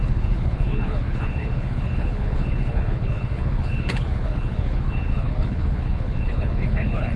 Guolian Rd., Hualien City - Outside the station
Tourist, Traffic Sound, Train sounds, out of the station, Binaural recordings, Zoom H4n+ Soundman OKM II